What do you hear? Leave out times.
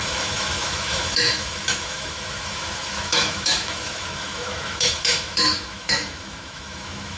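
Shrimp frying in butter in a stainless steel pan, sizzling, while a spoon stirs them and clicks against the pan at irregular moments.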